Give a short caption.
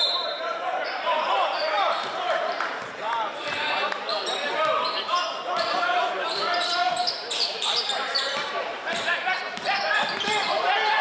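A basketball bouncing on a hardwood gym floor during play, mixed with indistinct voices of players and spectators echoing through a large gym.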